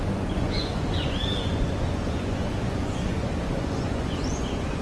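A few short bird calls, about a second in and again past three seconds, over a low steady hum.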